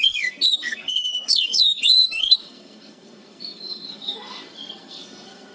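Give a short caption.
Oriental magpie-robin of the black-bellied 'kacer poci' form singing.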